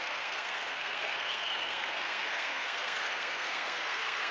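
Canned crowd applause from an applause machine: steady, dense clapping that holds at one even level throughout.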